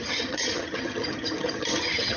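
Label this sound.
spoon and pot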